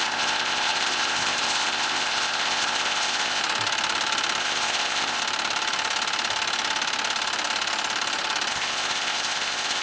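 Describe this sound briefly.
Film projector running with a steady mechanical whir.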